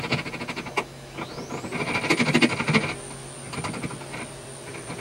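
Rapid small metallic clicking and scraping in two runs, from hands working the fittings at the top of an ATRS AccuMaxx reloading press as it is reset from long stroke to short stroke.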